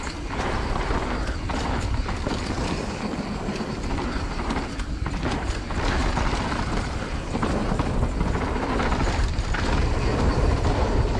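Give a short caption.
Mountain bike riding fast over rough, loose dirt: a steady low rumble of tyres and air, broken by constant rattling knocks from the bike over bumps.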